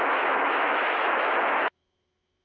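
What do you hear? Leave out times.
Steady radio static hiss over the aircraft's headset intercom audio.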